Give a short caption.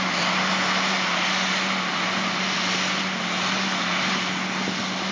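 John Deere 7450 self-propelled forage harvester running at work, chopping grass and blowing it up the spout into a trailer, with the towing tractor's engine alongside: a steady mechanical whine over a deep hum.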